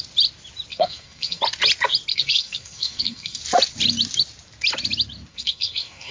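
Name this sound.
chicken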